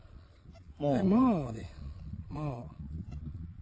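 A farm animal calling close by: one loud, drawn-out call that rises and falls in pitch about a second in, then a shorter call a little later.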